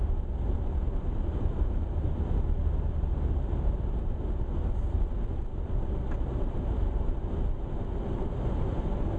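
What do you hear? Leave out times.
Steady car cabin noise while driving: a continuous low rumble of engine and tyres on a wet, slushy road, heard from inside the car.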